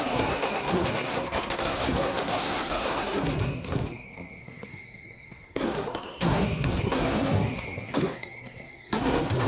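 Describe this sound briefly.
Mascletà barrage.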